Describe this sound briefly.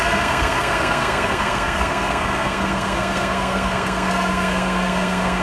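Steady cabin noise inside a Boeing 717-200 jet taxiing.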